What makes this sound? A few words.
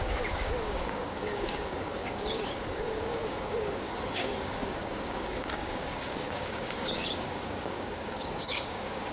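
birds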